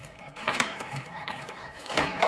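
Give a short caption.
Keys jingling and a key being worked in the lock of a wooden door.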